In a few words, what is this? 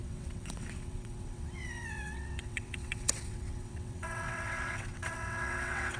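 cat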